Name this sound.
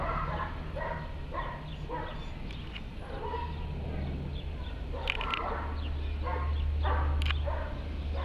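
airplane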